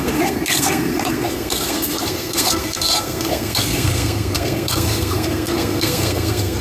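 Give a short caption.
A spoon stirring peanuts around a large blackened metal pot, with many short scrapes and clinks against the pot over a steady low hum.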